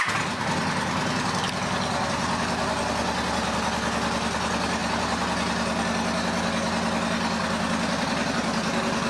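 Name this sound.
motorcycle engine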